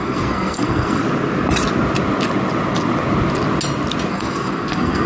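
Steel spoon clinking against a stainless-steel bowl and plate: a handful of light, scattered clicks, the sharpest just under two seconds in, over a steady background hiss.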